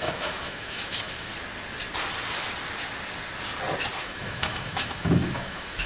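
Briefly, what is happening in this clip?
A cloth tea towel covering a glass bowl of dough being handled and pulled off.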